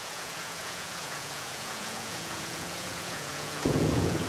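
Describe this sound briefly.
Heavy rain hissing steadily and growing louder.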